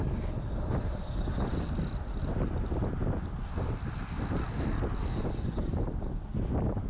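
Steady wind buffeting the microphone: a loud, rough rumble.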